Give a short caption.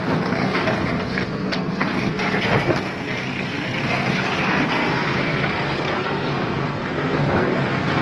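A 75 kW electric drum wood chipper and its chip conveyor running: a loud, continuous machinery noise that swells and dips as wood goes through.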